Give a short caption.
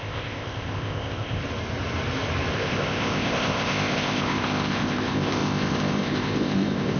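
Freight train of open coal wagons behind an ET22 electric locomotive rolling past close by, with a steady rumble of wheels on rail.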